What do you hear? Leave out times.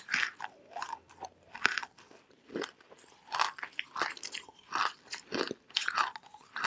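Crunching and chewing of dry chunks of edible clay, with bites snapping off pieces.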